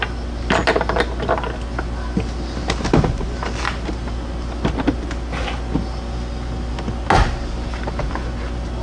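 Scattered light clicks and knocks of hard plastic interior trim and the A-pillar grab handle being handled and pulled loose. A sharper knock comes about three seconds in, and the loudest one a little before the end.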